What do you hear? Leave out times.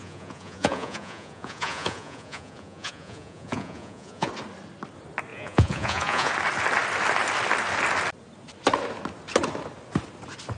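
Tennis ball struck back and forth with rackets in a clay-court rally.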